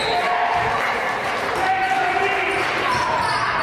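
A basketball bouncing on a hardwood gym floor, with indistinct voices of players and spectators calling out, echoing in a large hall.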